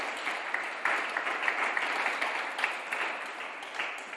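Small seated audience applauding, a dense patter of hand claps that thins out and fades away near the end.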